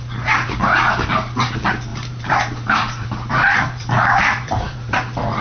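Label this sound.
dog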